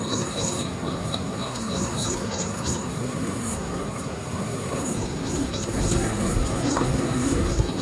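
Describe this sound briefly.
Field ambience of birds calling.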